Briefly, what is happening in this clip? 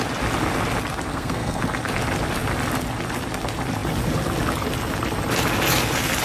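Cream sauce simmering in a frying pan, bubbling steadily with many small pops.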